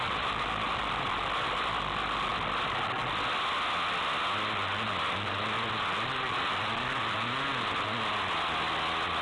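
Dirt bike engine running under a steady rush of wind noise on the microphone, its pitch rising and falling repeatedly in the second half as the throttle is worked through the turns.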